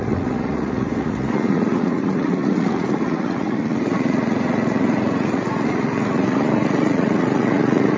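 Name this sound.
motorcycle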